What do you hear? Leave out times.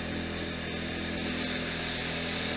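Riding lawn tractor's engine running steadily at cruising speed, a constant drone.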